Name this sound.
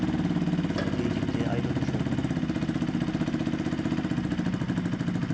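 motorcycle engine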